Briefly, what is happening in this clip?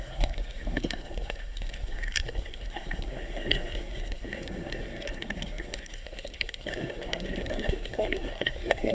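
Water sloshing and gurgling around a camera held underwater, with scattered small clicks.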